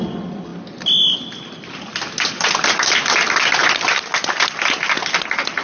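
A short, high whistle blast about a second in, then scattered hand-clapping of an audience from about two seconds in, after a marching band's piece has just ended.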